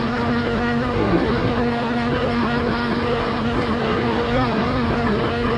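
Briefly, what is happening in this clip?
Motorcycle engine running at a constant motorway cruising speed: a steady, unchanging drone with a few humming tones over constant wind and road rush.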